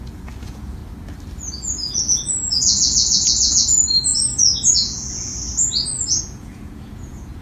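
A songbird singing one high-pitched phrase of quick, varied notes with a fast trill in the middle, starting about one and a half seconds in and lasting about five seconds.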